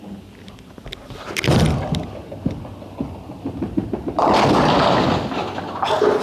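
A urethane bowling ball landing on the lane with a thud about one and a half seconds in, then hitting the pins with a crash lasting about a second, followed by pins clattering near the end.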